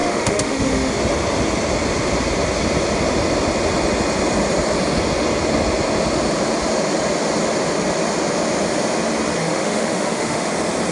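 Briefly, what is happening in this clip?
Kirby Sentria II upright vacuum cleaner running over carpet while picking up cat hair, a steady motor-and-fan hum.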